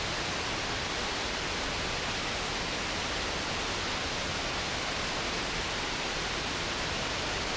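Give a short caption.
Steady rush of a waterfall: river water pouring over a low dam and onto the rocks below.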